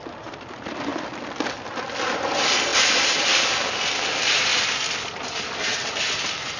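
Shelled corn pouring from a 40-pound bag into a deer feeder barrel: a rattling rush of kernels that builds about two seconds in, peaks, and tails off near the end, after some light rustling and clicks of the bag being handled.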